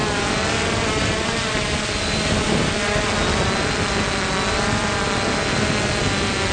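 3DR Solo quadcopter's four electric motors and propellers running in flight: a steady multi-tone buzz whose pitches drift slightly up and down, with a thin high whine above it and a noisy low rumble underneath.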